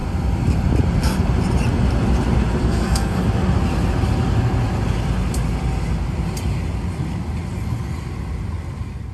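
A vehicle passing: a loud, low rumble that swells in the first second and fades near the end, with a few sharp high clicks or squeaks scattered through it.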